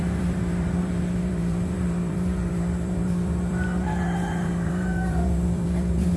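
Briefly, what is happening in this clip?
A steady low electrical hum throughout.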